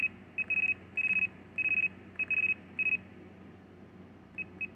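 RadioMaster TX16S radio transmitter beeping as its menu list is scrolled: a high single-tone beep, short and longer beeps in quick succession for about three seconds, then a few brief blips near the end.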